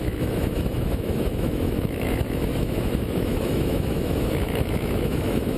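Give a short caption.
Motorcycle engine running at cruising speed, heavily overlaid by wind rush on a bike-mounted GoPro microphone, its pitch drifting gently with the throttle.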